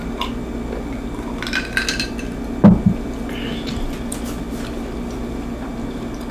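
A few light clicks, then a drinking glass set down on the table with a loud sharp knock a little after halfway, followed by a smaller second knock and faint small clicks of tableware.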